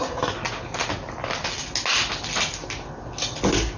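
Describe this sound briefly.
Snow crab legs cracked and snapped apart by hand, shell breaking in a series of sharp, irregular cracks.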